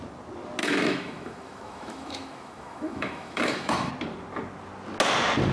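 Scissor-action (lazy-tongs) hand rivet gun setting a blind pop rivet in the door's top trim strip: a few clacks and squeezes as the tool's arms are worked, then a sharp crack a little past five seconds in, the loudest sound, as the rivet's mandrel snaps off.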